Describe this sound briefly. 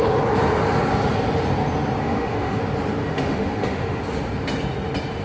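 Passenger train pulling in along a station platform.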